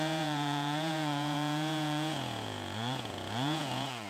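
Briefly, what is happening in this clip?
Husqvarna two-stroke gas chainsaw revving to full throttle and cutting through a thick log, its pitch wavering as the chain bogs under load and recovers.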